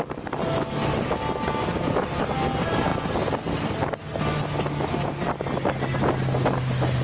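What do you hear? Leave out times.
Malibu Wakesetter 25 LSV's supercharged LT4 V8 running under way, with wind buffeting the microphone.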